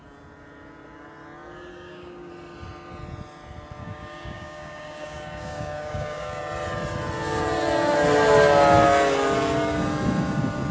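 Twin-engined radio-controlled scale model of a de Havilland DH.88 Comet making a low pass. Its engines and propellers grow steadily louder as it approaches, are loudest about eight and a half seconds in as it goes overhead, then drop in pitch as it moves away.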